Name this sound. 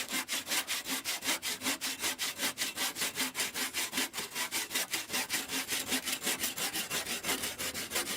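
hand saw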